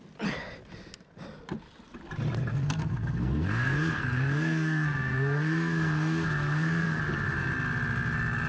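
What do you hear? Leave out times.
Snowmobile engine running and revving as the sled drives off, its pitch wavering up and down with a steady high whine over it.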